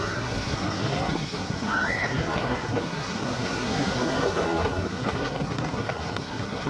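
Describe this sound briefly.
Coastguard helicopter's rotor and engine noise, loud and steady, as it climbs away after takeoff, with wind buffeting the microphone.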